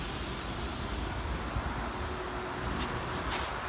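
Steady low outdoor rumble of ambient traffic and wind on the microphone, with a few faint ticks near the end.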